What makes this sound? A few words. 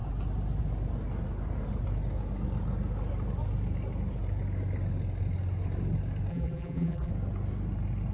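boat engine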